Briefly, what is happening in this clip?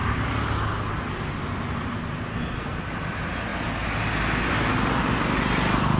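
Street traffic: vehicles pass by at intervals, swelling and fading over a steady low rumble, with indistinct voices.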